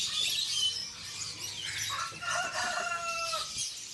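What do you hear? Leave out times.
Many caged birds chirping and twittering at once, a dense mix of short high calls, with a few longer, lower calls that fall in pitch.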